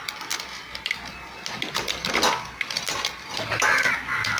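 Mustard seeds popping in hot oil in a clay pot, a scatter of irregular sharp pops and crackles: the sign that the oil is hot and the tempering is ready for the next spice. A crow caws in the background near the end.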